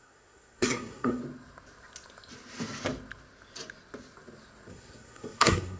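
Several knocks and clatters of a Panasonic microwave oven being handled, loudest about a second in and near the end, where the oven door swings shut with a thud.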